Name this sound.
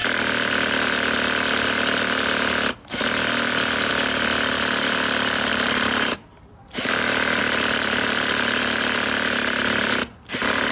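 cordless drill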